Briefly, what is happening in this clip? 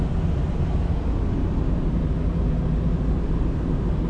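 Steady in-flight cabin noise of an Airbus A330-200, heard inside the lavatory: an even, low rumble of engines and airflow with a steady low hum.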